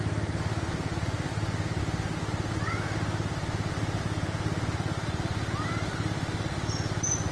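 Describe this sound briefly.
An engine idling steadily, a low, even hum, while traffic waits at the closed level crossing.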